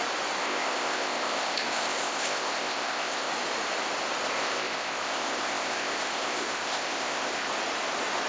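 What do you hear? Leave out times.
A steady, even rushing hiss of forest ambience, with no animal calls standing out.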